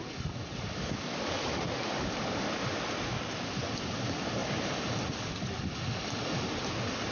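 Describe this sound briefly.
Small sea waves breaking and washing up on the shore, with wind buffeting the microphone in uneven low gusts.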